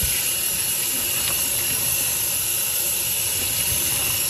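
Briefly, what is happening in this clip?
Kitchen faucet running steadily onto sponges in a stainless steel sink, as hands squeeze and press them to rinse out cleanser paste.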